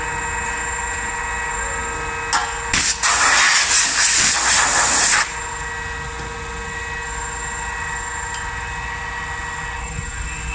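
Mepal milling machine's spindle motor running with a steady whine while it mills a water-drainage slot in an aluminium frame profile. About two and a half seconds in, after a click, comes a loud hiss lasting about two and a half seconds, then the steady whine goes on.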